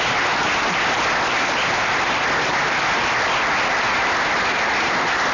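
A roomful of people applauding, loud and steady, with many hands clapping at once.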